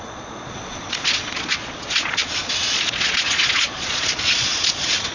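A sheet of paper being crumpled in the hands: irregular crackling that starts about a second in and lasts about four seconds.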